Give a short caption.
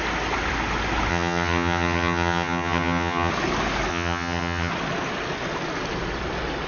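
Small moorland stream running over rocks, a steady rush of water with small cascades.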